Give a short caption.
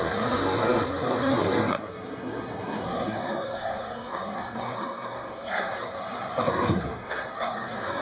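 Automated side-loader garbage truck with a Curbtender body working at the curb: the diesel engine and machinery run steadily.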